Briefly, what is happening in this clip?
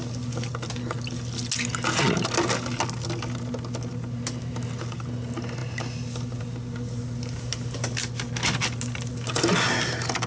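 Hands sloshing in a bowl of ice water among hard-boiled eggs.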